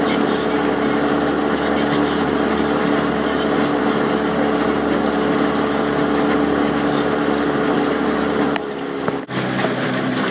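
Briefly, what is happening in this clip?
Engine of a motor launch running steadily under way.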